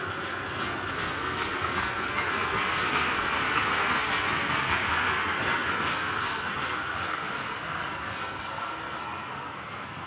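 Freight train of tank cars rolling past, steel wheels running over the rails with a steady rush of wheel noise and faint clicks at the rail joints. It grows louder toward the middle and eases off near the end.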